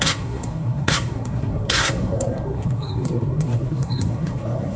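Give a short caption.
A train passing over rail joints.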